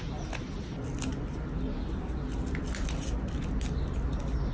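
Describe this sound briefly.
Handmade tape-covered paper stiletto nail tips being slid onto and adjusted on the fingertips.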